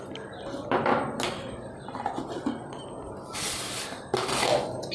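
Light clicks and taps of spice containers and a spoon being handled, twice, with a short rustle in between.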